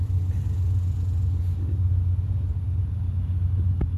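Vehicle engine idling with a steady low hum.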